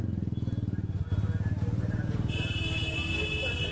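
Motorcycle and scooter engines running close by in stopped, jammed street traffic, a steady low throb. About halfway through, a shrill high-pitched vehicle horn joins and keeps sounding.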